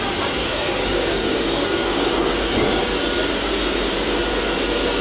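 Steady hum and hiss of an electric train, even throughout with faint steady tones and no distinct knocks or events.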